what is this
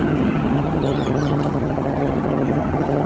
Soundscapes > Urban
Helicopter over Backyard
backyard, birds, field-recording, helicopter, summer